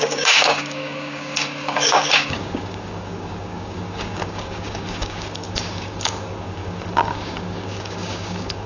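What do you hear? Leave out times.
Handling sounds at a woodworking bench.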